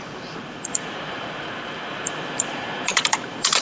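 Computer keyboard and mouse clicks: a few single clicks spaced apart, then a quick run of keystrokes near the end.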